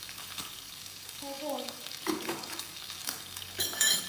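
Pork ribs sizzling as they fry in a pan, with scattered small clicks. Near the end there is a bright ringing clink.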